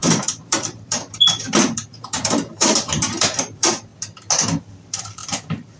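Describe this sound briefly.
Yellow NM (Romex) cable being worked into a breaker panel through a cable connector by hand: scattered clicks, taps and rustles of the cable sheath against the sheet-metal box. A few very brief high chirps.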